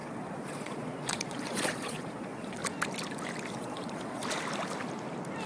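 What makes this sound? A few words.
kayak paddling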